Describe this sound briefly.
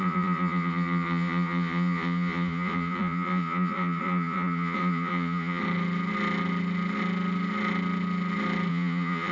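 Motors and propellers of a radio-controlled tricopter, heard from its onboard camera: a loud, steady whine whose pitch wavers slightly as the throttle shifts.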